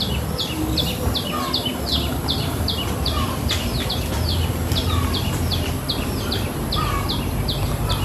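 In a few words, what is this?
bird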